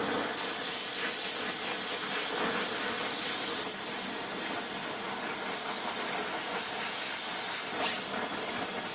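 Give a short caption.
Oxy-acetylene torch fitted with a cutting head, its flame hissing steadily while it heats a steel part to brazing temperature.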